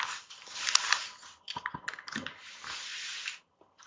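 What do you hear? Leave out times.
A kitten's paws scuffling and tapping on tatami mats as it pounces on and bats a cloth ball toy on a string: irregular soft taps and rustles.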